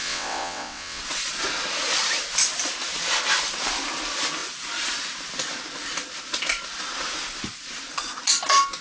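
A steel vacuum thermos being handled and its cap unscrewed, with rustling of winter clothing and small clicks over a faint steady hiss. A couple of sharp clicks with a brief squeak come about eight and a half seconds in, as the stopper comes free.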